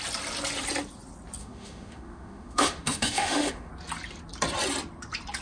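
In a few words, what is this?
pouring water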